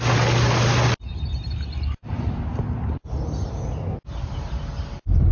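A string of short everyday sounds spliced end to end, each cut off abruptly after about a second: outdoor ambience in a yard and on a lawn, then a car's engine running near the end.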